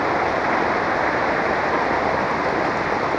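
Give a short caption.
Heavy rain falling steadily on a paved street and roofs, a dense, even hiss with no break.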